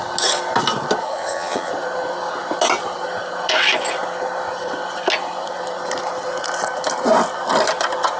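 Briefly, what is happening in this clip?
Scattered clinks and clatters of kitchen utensils and dishes being handled at the counter, irregular and of varying loudness, over a steady low hum.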